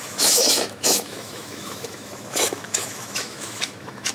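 Close-up wet mouth sounds of eating saucy monkfish by hand: a string of short smacking, sucking and squelching bites and chews, irregularly spaced.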